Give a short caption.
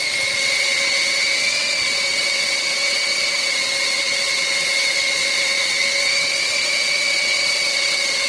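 Mobula tiny-whoop FPV drone's small motors and propellers whining steadily in flight, the pitch wavering only slightly, over a high hiss.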